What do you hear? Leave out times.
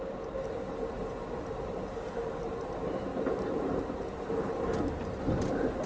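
Amtrak Coast Starlight passenger train running at speed, heard from inside the car.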